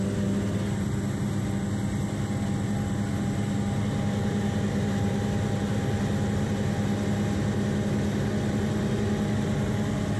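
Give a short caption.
Heavy diesel farm machinery at a maize silage harvest running steadily at constant speed, a continuous engine hum with no change in pitch.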